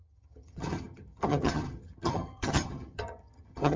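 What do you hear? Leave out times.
Irregular metallic clanks, knocks and rattles of hand work in a gas furnace's burner compartment as the gas manifold and burners are being taken out, in bursts with short pauses between them.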